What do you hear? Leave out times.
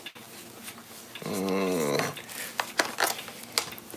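Soft scattered clicks and rustles of a camera lens being fitted into a padded nylon case.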